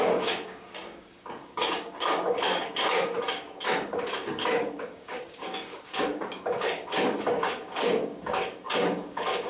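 Repeated mechanical clicks and clunks, roughly two a second, from a ratchet strap and jack being worked to put tension on a bent chassis and twist it back straight.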